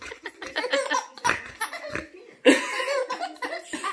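Laughter in short, repeated bursts: a baby laughing as its toes are nibbled, mixed with adult laughter. The loudest burst comes about two-thirds of the way in.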